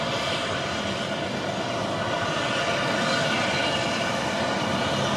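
Small steam tank locomotive running slowly with a passenger carriage in tow, a steady mechanical and steam noise that grows a little louder about halfway through as it comes closer.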